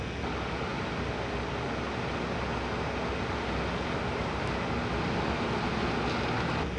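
Steady outdoor background noise picked up by a camcorder's microphone, a shade louder from about half a second in until about six and a half seconds in.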